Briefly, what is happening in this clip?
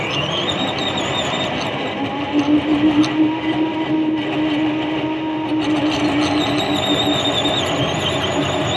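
Electric motor and gearbox of a radio-controlled scale Mercedes off-roader whining as it drives, heard from inside its cab.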